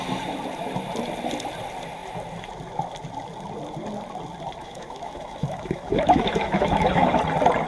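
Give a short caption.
Scuba breathing heard underwater.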